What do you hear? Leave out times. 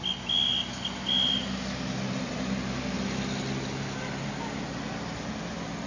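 Pickup truck driving past on a wet road, engine running with tyre hiss.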